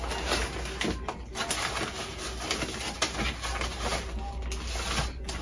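Items being rummaged through and shifted inside a cardboard box: papers and plastic packets rustling, with scattered light knocks and clicks. A steady low hum runs underneath.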